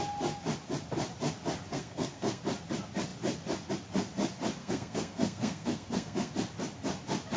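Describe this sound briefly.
Recorded sound of a steam locomotive working.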